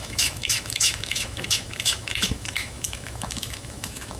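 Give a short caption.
Yorkshire terrier biting and chewing a piece of raw apple.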